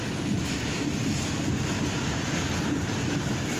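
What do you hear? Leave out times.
R46 subway car heard from inside as it pulls out of the station and gathers speed into the tunnel: a steady rumble of wheels on rail.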